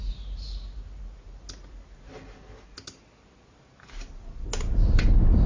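Sharp computer clicks, about six at irregular intervals, over a low rumble that fades away in the middle and swells again in the second half.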